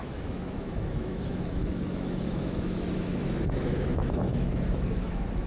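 City street traffic with a motor vehicle's engine running close by as a steady low hum. A few short knocks come about four seconds in.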